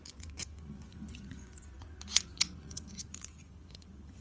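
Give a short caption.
Scattered sharp metal clicks and scrapes of a screwdriver being worked against a brass padlock, with a few louder clicks among them.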